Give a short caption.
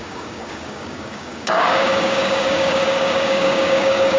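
Kurt pneumatic power drawbar on a Chevalier vertical milling machine firing in four short, loud air blasts.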